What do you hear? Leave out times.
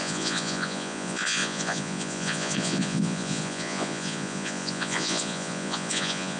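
Homemade glitter slime squeezed and kneaded by hand in a plastic tub, giving scattered sticky clicks and small pops.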